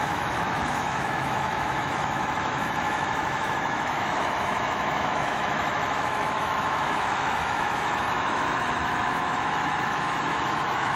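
Heavy diesel truck engines running steadily as trucks roll past.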